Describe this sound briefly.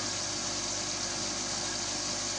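Steady hum and hiss of running aquarium equipment.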